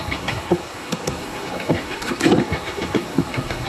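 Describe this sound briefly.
Irregular knocking and clattering over a steady low hum.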